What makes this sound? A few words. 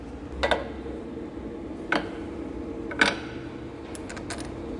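hand tools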